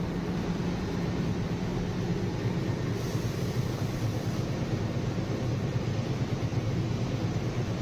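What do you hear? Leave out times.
Train running: a steady loud rumble with a low hum throughout.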